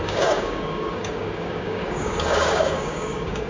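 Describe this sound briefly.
Safan servo-electric press brake cycling.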